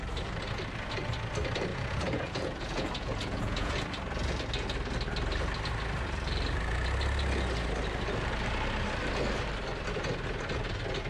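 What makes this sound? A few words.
forklift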